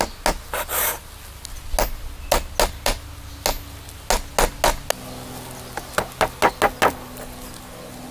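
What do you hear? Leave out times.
Small hammer tapping frame nails through the wedge strip into the wooden top bar of a Hoffman beehive frame, pinning the wired foundation. Light, sharp taps in several short runs.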